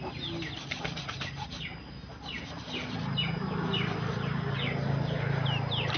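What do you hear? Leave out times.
Snails being scrubbed with brushes in a pot of water, with scratching strokes and a few sharp clicks of shell, while chickens cluck repeatedly in the background.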